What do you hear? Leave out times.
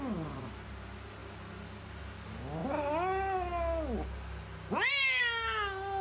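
A domestic cat meowing over and over.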